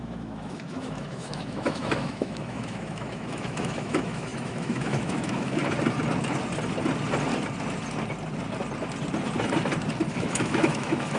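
Jeep crawling over a rough, rocky four-wheel-drive track, heard from inside the cab: tyres crunching over loose rock, with irregular knocks and rattles over a low, steady rumble.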